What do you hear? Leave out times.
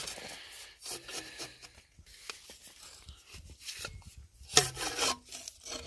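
Steel core-drill rod being pulled up by hand out of a shallow, muddy drill hole: irregular scraping and rubbing of metal against rock and wet mud.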